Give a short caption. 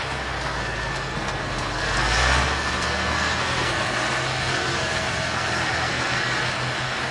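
Heavy construction machinery engine running steadily.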